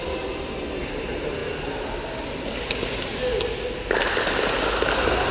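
Players' voices calling out during a sepak takraw rally in a large hall, louder from about three and a half seconds in. A couple of sharp smacks of the takraw ball being kicked come about halfway through.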